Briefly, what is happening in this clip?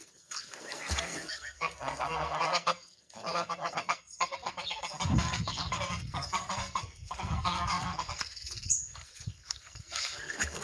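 Domestic geese honking over and over, with other farmyard fowl calling around them; low rumbling sounds come and go underneath.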